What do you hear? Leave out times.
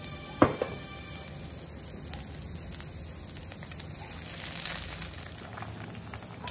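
Cooking oil heating in a nonstick frying pan, sizzling and crackling steadily.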